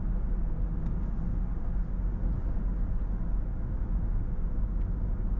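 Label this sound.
car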